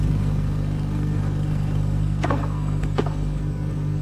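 Two short knocks of a tennis ball on racket or court, about three-quarters of a second apart, over a steady low hum in the old broadcast audio.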